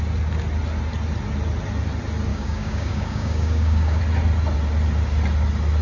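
Diesel engine of heavy construction equipment running with a steady low rumble, growing louder about three seconds in.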